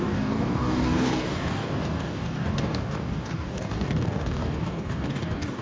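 Several scooter engines running together as a group of Vespa-style scooters rides along in a bunch, making a steady low engine drone.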